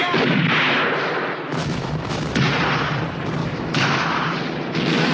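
Battle gunfire sounding without a break, rifle and machine-gun shots crowding together, with several heavier blasts about two and a half, three and nearly five seconds in.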